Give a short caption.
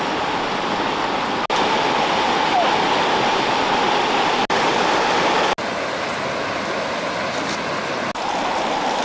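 Steady rush of river water running over stones, its level jumping up or down abruptly several times where the video is cut.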